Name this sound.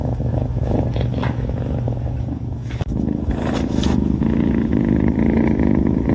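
cat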